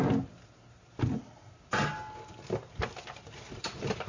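Groceries being handled and set down: a series of dull thumps and knocks, the loudest at the start, with a brief rustle about two seconds in.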